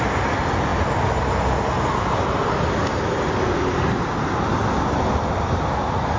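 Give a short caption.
Heavy road traffic driving past close by: trucks and vans with their diesel engine hum and tyre noise rising and fading as each passes.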